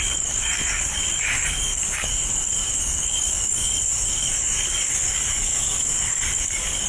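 Night chorus of crickets: a steady high chirring with lower chirps pulsing through it, and one sharp click about two seconds in.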